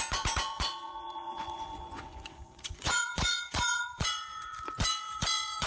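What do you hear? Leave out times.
Two shooters firing single-action revolvers in a rapid string, with steel targets ringing after the hits.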